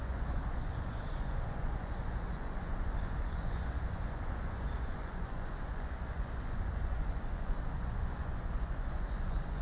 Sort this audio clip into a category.
Soundscapes > Nature